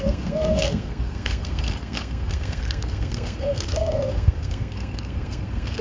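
A dove cooing three times, each phrase a short note followed by a longer arched one, about every three seconds, the last sliding down at the end. Light crinkling of a plastic bag being handled is heard between the coos.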